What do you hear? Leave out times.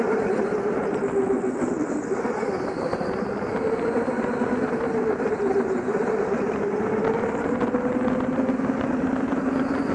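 Go-kart motors running on an indoor track, heard from aboard one kart. A steady drone whose pitch rises and falls with throttle through the corners, with other karts' motors weaving in and out.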